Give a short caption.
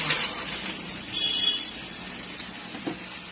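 Electric countertop blender running loud on a cold coffee mix.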